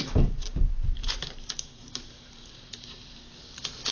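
Clear transfer tape being peeled off a vinyl decal on a wooden hanger: scattered crackling ticks as the tape lets go, with a soft thump about half a second in.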